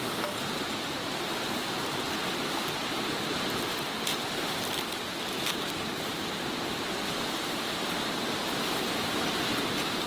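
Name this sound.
stream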